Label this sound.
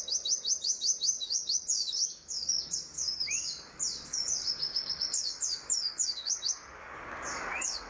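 white-eye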